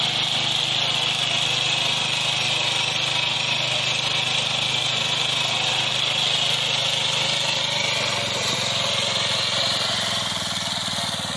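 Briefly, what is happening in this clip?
Small single-cylinder gasoline engine on a push-type rice seeder running steadily.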